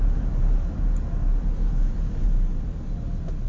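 Ford pickup truck rolling slowly, a steady low engine and road rumble heard from inside the cab.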